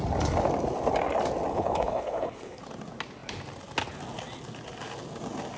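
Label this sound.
skateboard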